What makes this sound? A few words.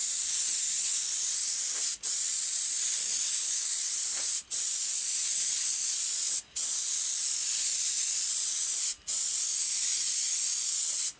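spray gun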